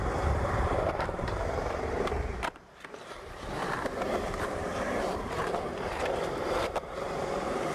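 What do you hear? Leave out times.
Skateboard wheels rolling on concrete, with the trucks grinding along a concrete ledge.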